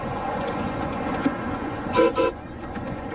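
Two short toots on a miniature ride-on locomotive's whistle about two seconds in, over the steady running noise of the train.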